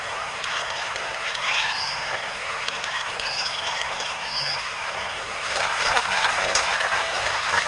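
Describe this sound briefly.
Shallow stream running over stones, a steady rushing splash, with short high bird chirps now and then.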